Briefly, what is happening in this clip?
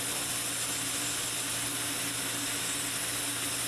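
Dental suction hissing steadily, with a low hum beneath it.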